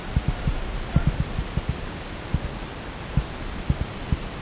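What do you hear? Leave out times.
Irregular low thumps of a hunter's footsteps through dry grass and brush, with handling knocks on the body-worn camera.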